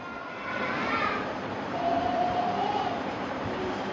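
Steady background noise in a pause between speech, with faint, distant voices.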